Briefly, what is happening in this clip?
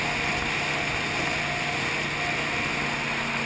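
V8 engine of a tunnel-hull jet boat running.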